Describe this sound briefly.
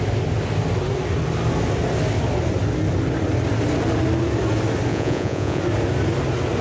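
A field of dirt late model race cars with 604 crate V8 engines running at speed around the track, a steady roar that swells and eases as the pack comes around.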